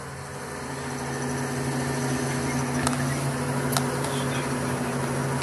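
Mobile crane's engine running steadily, heard from inside the operator's cab, growing a little louder in the first second or two. Two light clicks come about three and four seconds in.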